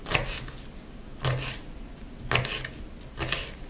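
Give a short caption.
Kitchen knife slicing through green onion stalks on a wooden cutting board.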